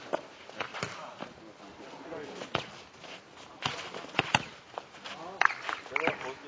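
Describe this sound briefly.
A nohejbal ball being kicked and bouncing during a rally.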